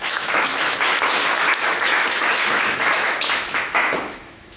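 Audience applauding for about four seconds, then dying away.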